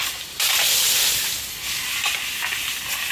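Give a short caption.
Cut green bamboo poles dragged through leafy bamboo and dry leaf litter, their foliage rustling in swelling waves.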